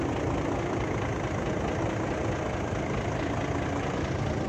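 Nissan FE6 inline-six diesel truck engine idling steadily, heard from underneath near its crankcase breather pipe. The engine has heavy blow-by ('back compression'), pushing smoke and oil out of the breather.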